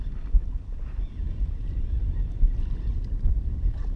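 Wind buffeting the microphone with a steady low rumble while a kayak rides choppy water, with two sharp knocks, one about half a second in and one near the middle.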